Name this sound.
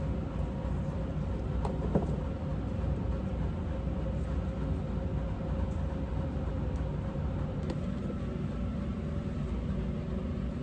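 machinery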